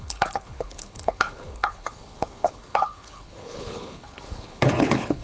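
Thick goulash sliding out of a glass jar into a cast-iron Dutch oven, with a run of short sharp clicks and taps. In about the last second, a louder spell of a wooden spoon stirring the food in the pot.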